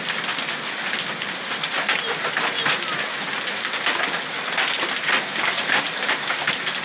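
Hail and heavy rain falling: a steady hiss of rain, broken all through by sharp, irregular clicks of hailstones striking hard surfaces.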